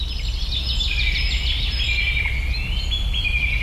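Birds calling in forest ambience: high, repeated calls that step up and down in pitch, over a low steady hum.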